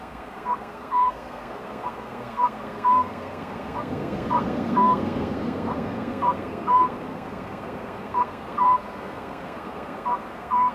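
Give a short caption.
Oriental scops owl calling.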